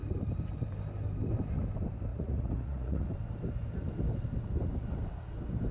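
Motorcycle engine running at low revs while the bike rolls along at walking pace: a steady low drone.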